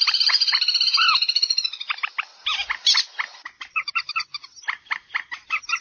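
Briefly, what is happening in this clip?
Swamphen calls from a bird-trapping lure recording: rapid, repeated squealing calls.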